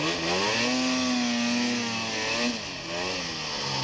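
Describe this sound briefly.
Snowmobile engines running: a steady idle broken by throttle blips.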